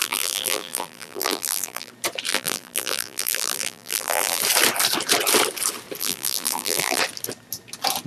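Cellophane wrapping around plastic model-kit sprues crinkling and rustling as it is handled, a dense run of irregular crackles.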